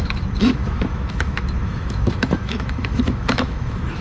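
Metal tube legs of a folding table being fitted into place: a handful of sharp clicks and clanks, the loudest about halfway and near the end, over a steady low rumble.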